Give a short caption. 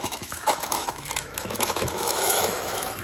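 Paper fast-food packaging rustling and crinkling as food is handled, with many small clicks.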